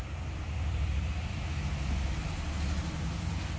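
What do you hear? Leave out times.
A low rumble.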